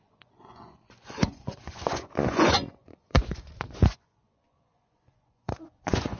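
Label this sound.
rustling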